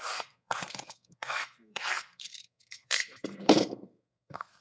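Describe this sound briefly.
Shrink-wrapped cardboard card boxes being handled and stacked: a string of irregular scraping and rubbing sounds as the boxes slide against each other and the table mat.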